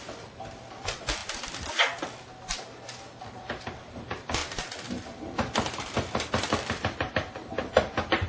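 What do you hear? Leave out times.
Casing of a Sony Vaio A-series laptop clicking, knocking and rattling in quick irregular taps as it is handled and turned over on a hard surface.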